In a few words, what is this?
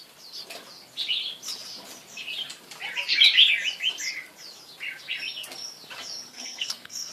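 bulbul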